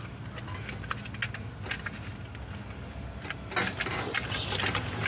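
Scattered clicks and light knocks of a plastic HEI distributor cap, with its ignition coil mounted in it, being handled and turned over. There are a few louder clicks about three and a half seconds in, over a steady low hum.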